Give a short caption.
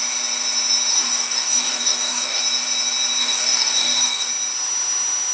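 Mil-Tec FCLP-10-10 low-profile indexable face mill spinning in a CNC machining center and taking a light finish cut across aluminum plate: a steady high-pitched whine over a hiss.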